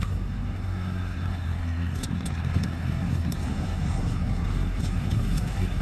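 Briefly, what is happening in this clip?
Tractor engine running as the tractor drives past.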